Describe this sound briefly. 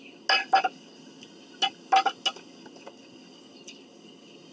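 Utensil clinking against a ceramic dinner plate during a meal: a scattered series of short, sharp clinks.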